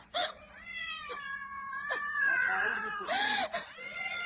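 Cat yowling in drawn-out wails, one long cry followed by several shorter rising-and-falling ones, while it is held and pulled with its head stuck between the bars of a metal railing: the cries of a trapped, distressed cat.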